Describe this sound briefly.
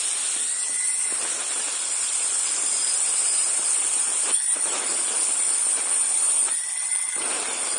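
Handheld electric angle grinder with an abrasive cut-off disc cutting notches into a steel plate: a steady, loud hissing screech of disc on metal.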